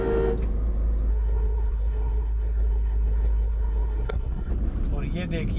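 A car horn sounding a steady two-note tone, which stops about half a second in. Then the steady low rumble of the car driving, with a single sharp click near the end.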